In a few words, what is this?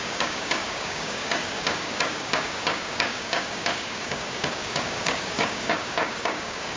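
hammer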